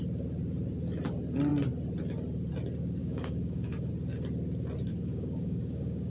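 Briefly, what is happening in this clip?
Crunchy chocolate-drizzled pretzel crisp being chewed with the mouth closed: a string of small, irregular crunching clicks over a steady low hum.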